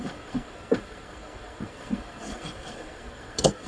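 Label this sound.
keyboard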